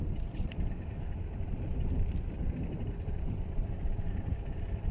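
Small fishing boat's engine running steadily at low speed, with wind rumbling on the microphone.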